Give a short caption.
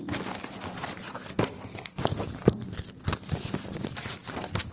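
Loud rustling and crackling of cloth rubbing against the recording microphone, with scattered knocks.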